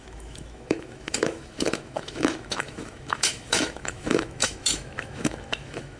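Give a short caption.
Close-up biting, crunching and chewing of crispy fried chicken, with a run of sharp, irregular crunches.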